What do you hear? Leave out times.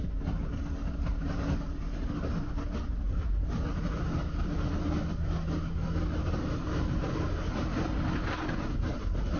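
Bus running along a highway: a steady engine drone over road rumble, with the engine note changing pitch a few times.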